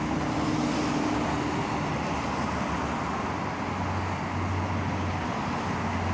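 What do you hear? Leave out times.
Steady road traffic noise from a busy expressway: the continuous hiss of tyres with the low hum of car and truck engines, swelling now and then as heavier vehicles pass.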